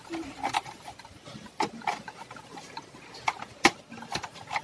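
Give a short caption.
Scattered small clicks and faint scraping of a screwdriver and fingers on the plastic bottom case of a Toshiba C640 laptop as screws along its back edge are undone.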